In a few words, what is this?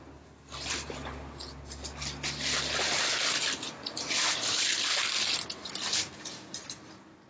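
packing paper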